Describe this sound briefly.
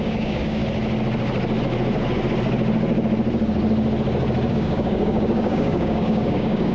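Kamov Ka-32 helicopter overhead, its coaxial contra-rotating rotors and twin turboshaft engines making a loud, steady drone with deep, even low tones.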